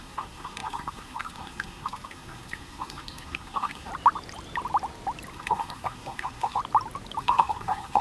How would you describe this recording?
Hard to believe that yesterday you didn’t want to fall in while walking over the stepping stones. And today you could walk across the river (if you could call it that) without using the stepping stones and you really had to try to get your boots wet.